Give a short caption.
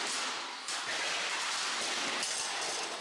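Radio-controlled stock cars racing round a small oval, their motors running continuously, with scattered sharp knocks from cars hitting each other and the barrier.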